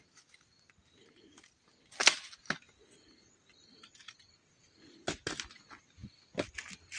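Dry twigs and brush crackling and snapping in scattered bursts: one sharp snap a little over one and a half seconds in, then a denser run of crackles over the last two seconds.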